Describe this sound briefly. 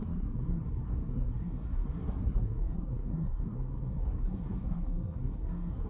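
2009 Audi S5's 4.2-litre V8 and tyres on a wet road, heard from inside the cabin: a steady low rumble at cruising speed.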